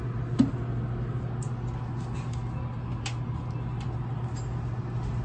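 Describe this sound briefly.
Steady low hum and noise inside a Meitetsu 1000 series passenger car.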